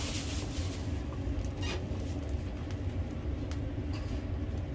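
A pot of thickened beef pares broth simmering on a gas stove: a steady low rumble with a few soft pops and brief scrapes.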